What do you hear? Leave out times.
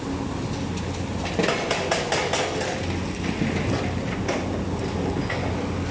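JCB 220 LC tracked excavator's diesel engine running steadily as it works.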